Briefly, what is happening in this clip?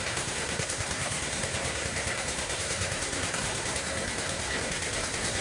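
An engine running steadily with a rapid, even pulsing.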